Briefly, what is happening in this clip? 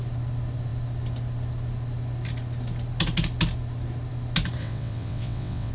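A few scattered clicks of computer keyboard keys and mouse buttons.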